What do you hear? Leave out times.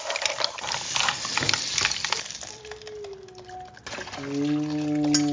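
Mussels sizzling in a non-stick frying pan, with a spatula clinking and scraping against the pan.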